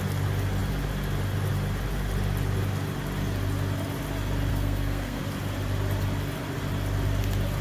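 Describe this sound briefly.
Truck engine idling steadily, with rain falling around it.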